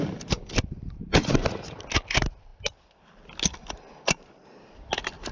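A single blast from a Remington 870 TAC-14 12-gauge pump shotgun right at the start, ringing out for about a second, followed by a run of sharp clacks and rattles as the gun is handled, with a few more single clicks near the end.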